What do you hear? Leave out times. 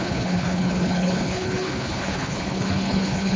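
Haas VF-2SS vertical machining center's 12,000 RPM spindle spinning up with no cut, its steady tone climbing slowly in pitch as it nears top speed.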